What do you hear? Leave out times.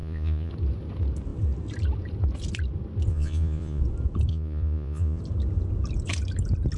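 Water splashing and dripping as hands work through a fishing net held in shallow water, with many short splashes and drips over a steady low rumble.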